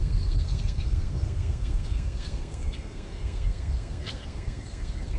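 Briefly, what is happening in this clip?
Outdoor ambience.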